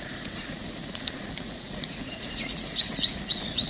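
Open wood fire crackling, with a few sharp pops a little over a second in. A bird calls in a quick run of short chirps near the end.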